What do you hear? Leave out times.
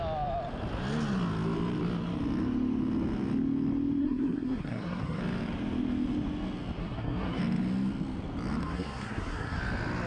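Motorcycle engines under way.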